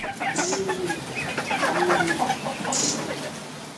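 Chabo bantam chickens clucking softly, a few short low calls.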